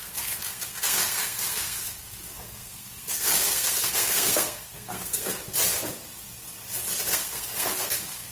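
Plastic bags of frozen food crinkling and rustling in several irregular bursts as they are handled and shifted about.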